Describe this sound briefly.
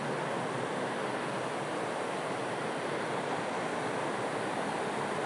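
Small waterfall and rocky stream rushing over boulders into a pool: a steady, unbroken rush of water.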